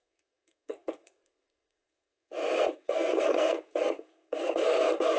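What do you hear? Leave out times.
Static hiss from a portable Osian FM radio's small speaker, coming in bursts that start and stop abruptly several times. The hiss cuts in and out as the homemade 108 MHz transmitter's leads are made and broken at the battery terminals, so the radio gains and loses the transmitter's signal.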